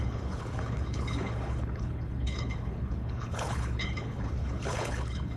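Small waves lapping against a stone lakeshore, with a steady low rumble underneath and two louder splashes about three and a half and four and a half seconds in.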